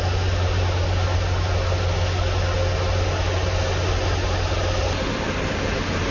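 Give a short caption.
Diesel train engine running with a steady low hum under general platform noise.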